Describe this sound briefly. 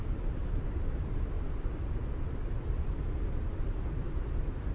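Steady low rumbling noise, with no clear tone or rhythm.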